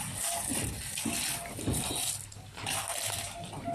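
Go stones clicking and rattling in their bowls, several short sharp clicks, over faint murmured voices in the room.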